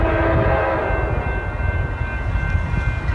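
Approaching diesel freight locomotive sounding its horn, one chord lasting about a second and a half near the start, over the steady low rumble of the train.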